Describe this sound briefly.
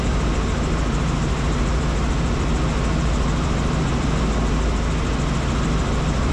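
Helicopter in flight: a steady, unchanging drone of the engine and rotor, with a low hum under a loud even hiss.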